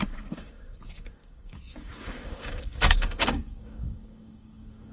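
Ignition keys jangling and clicking in a Mazda Miata as the key is worked in the switch, loudest about three seconds in. Then a faint steady hum starts as the electrics switch on.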